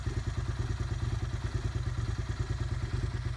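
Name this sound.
motorcycle engine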